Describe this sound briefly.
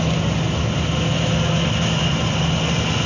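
Swaraj 8100 combine harvester running steadily as it cuts and threshes wheat: a constant engine and machinery drone with a steady hum and a high whine.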